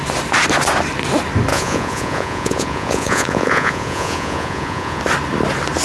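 Handling noise: scattered faint clicks and short rustles, over a faint steady high hum.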